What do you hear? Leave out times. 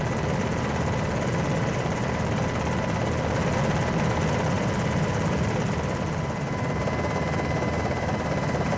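Steady helicopter rotor and turbine noise heard from aboard an aircraft in flight: a deep rumble that swells and eases slowly, under a thin steady high whine.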